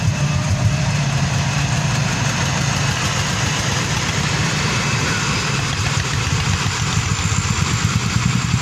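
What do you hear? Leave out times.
Diesel engine of rice-harvesting machinery running steadily: a constant low hum with a busy mechanical clatter above it.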